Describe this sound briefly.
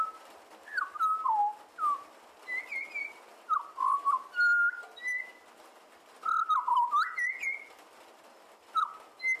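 Pied butcherbird singing: a long run of clear whistled notes, many sliding up or down in pitch, in short varied phrases with brief gaps between them.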